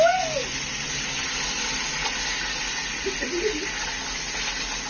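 A large fish deep-frying in hot oil in a wok: a steady, loud sizzle with spattering oil.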